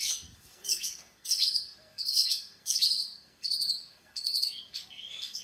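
Long-tailed shrike (cendet) giving a run of short, harsh, scratchy calls, about two a second, turning to thinner, higher twittering near the end.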